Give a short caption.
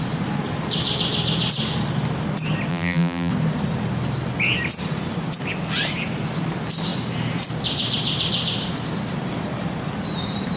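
Birdsong.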